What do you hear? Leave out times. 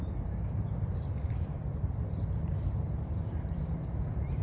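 Steady low outdoor rumble.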